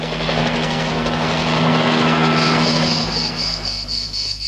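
Helicopter running, a steady drone that fades out shortly before the end. From about halfway through, insects chirp in a high, even rhythm of about four chirps a second.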